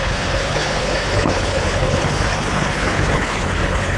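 Ute engine running steadily at low speed under load on a rocky hill climb, heard from inside the cab with rumbling track noise, and a single sharp knock about one and a half seconds in.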